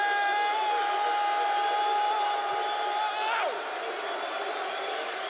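A man's long shout into a microphone, held on one high pitch for about four seconds and then dropping away, over a crowd of men cheering and shouting.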